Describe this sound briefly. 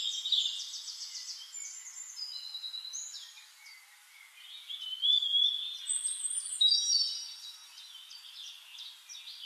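Songbirds singing.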